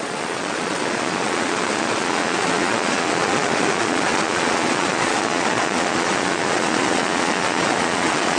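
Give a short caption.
Fast, turbulent water of a river in flood, rushing steadily.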